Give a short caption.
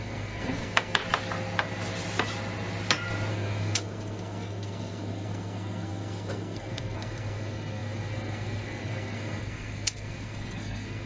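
A steady low hum of kitchen machinery.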